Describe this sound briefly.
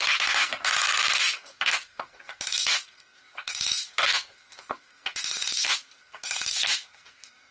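Clatter and knocks of wooden frame parts being handled, fitted together and set down on a workbench.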